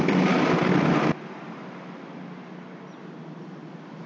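Steady background hiss of room noise that cuts off abruptly a little over a second in, leaving only a faint hiss.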